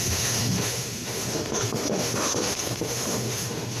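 Light kitchen handling noises: a few short clicks and knocks, bunched about two seconds in, over a steady hiss.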